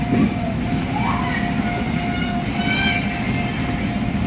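Steady low rumble of a busy indoor play centre, with a constant faint tone and a few brief children's calls.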